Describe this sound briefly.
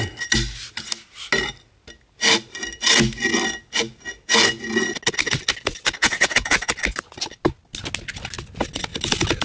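A flat-bladed bark spud scrapes along a log in repeated short strokes, peeling the bark off, with bark strips tearing and rustling free.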